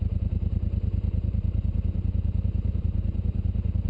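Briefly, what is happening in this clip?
Polaris Sportsman 850 XP ATV's parallel-twin engine running under throttle on a trail ride.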